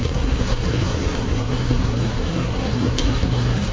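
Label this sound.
motorcycle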